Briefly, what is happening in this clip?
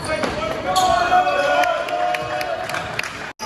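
Live game sound of basketball in a gym: a ball bouncing on the court and players' and spectators' voices echoing in the large hall.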